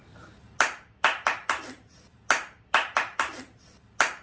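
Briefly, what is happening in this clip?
Hand claps in short quick groups of three or four.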